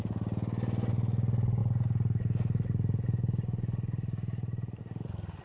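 A small engine running close by, a rapid, even putter that eases off briefly about four and a half seconds in.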